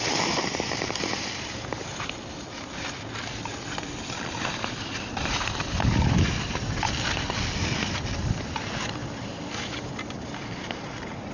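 Nordic skate blades scraping and gliding on the canal ice as a skater strides past, loudest about five to six seconds in.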